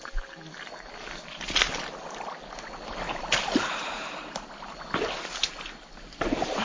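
Footsteps squelching and splashing through wet mud and shallow water, in uneven steps.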